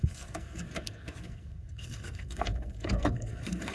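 Handling noise as a hand prods around a rusted-through car floor pan: one sharp knock about a quarter second in, then scattered light clicks and rattles.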